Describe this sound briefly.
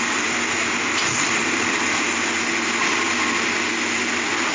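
Diesel engine of a trailer-mounted concrete pump running steadily under load while pumping concrete.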